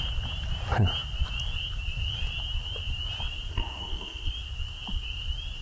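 A steady, high-pitched chorus of frogs calling, made of rapid overlapping chirps. About half a second in there is a single short, louder sound that falls in pitch.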